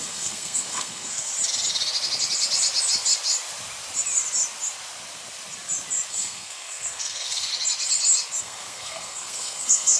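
Blue tits calling: high, thin chirps throughout, with two fast trills, one about a second in and one near the middle. Near the end a rooster crows.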